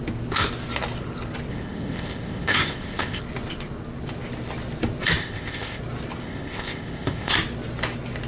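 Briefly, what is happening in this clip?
Trading cards being handled and set down on a table while being sorted, a sharp click each time.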